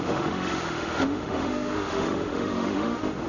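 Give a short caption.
Honda CRF250R motocross bike's single-cylinder four-stroke engine, ridden hard: it revs up and drops back again and again as the rider works the throttle and gears.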